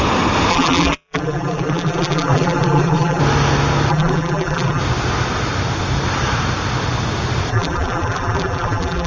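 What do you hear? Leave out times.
River rapids rushing steadily over rocks.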